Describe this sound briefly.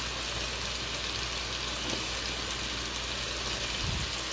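Hot oil sizzling in a wok as flour-coated chicken pieces deep-fry.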